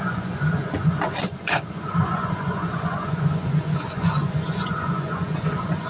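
Two sharp knocks about one and a half seconds in, as things are handled and pushed in under a shelf, over a steady background hum.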